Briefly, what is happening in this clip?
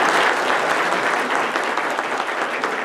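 Audience applauding.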